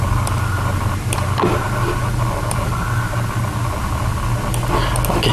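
Steady low background hum, with one sharp click about one and a half seconds in and a few faint ticks near the end.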